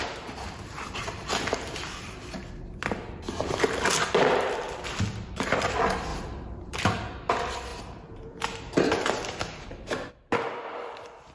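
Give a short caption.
Unboxing by hand: a cardboard box opened and plastic-bagged parts lifted out and set down, with irregular rustling and crinkling of cardboard and plastic and light thunks.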